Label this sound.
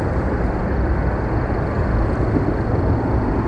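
ambient noise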